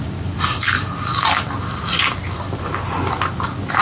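Close-miked biting and chewing of corn on the cob, a few short crunchy bites spaced under a second apart, the loudest in the first half.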